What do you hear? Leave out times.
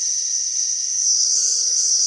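Cicada singing.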